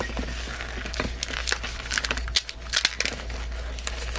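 A red 160 latex modelling balloon being handled and twisted into bubbles: a run of short, sharp rubbing and crinkling noises from the rubber and gloved hands, busiest from halfway through to near the end, over a steady low hum.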